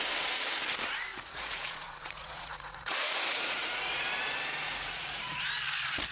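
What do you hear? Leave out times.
Electric motors and gear drives of radio-controlled Axial crawler trucks whining as they rev up and down.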